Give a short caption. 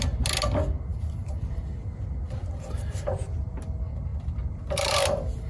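Socket wrench working the anode rod loose from an RV water heater.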